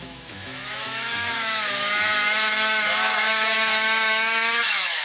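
Chainsaw revving up and cutting through a fallen log. Its note dips briefly under load a little past halfway, then the throttle is let off near the end and the pitch falls away.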